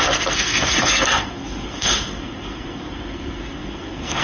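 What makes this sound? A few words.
hand rubbing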